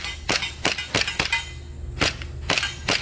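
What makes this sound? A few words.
airsoft pistol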